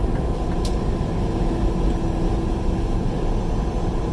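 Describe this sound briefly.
Steady engine and road noise inside a vehicle's cab at highway speed, with a low rumble and a few faint ticks.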